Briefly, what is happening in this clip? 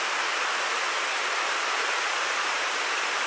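Shallow river rushing over boulders and rocks: a steady, loud rushing of white water.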